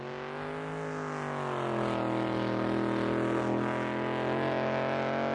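Drag boat racing engine at full throttle, a loud, steady, raw engine note that comes in suddenly. Its pitch rises for about a second, dips, then holds and creeps slowly upward as the boat runs down the course.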